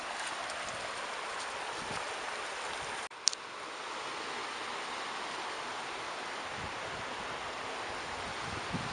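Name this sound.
waterfall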